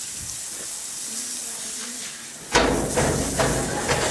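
A push broom sweeping a wet concrete floor. A steady faint hiss at first, then about two-thirds in a sudden louder stretch of irregular scratchy strokes over a low rumble.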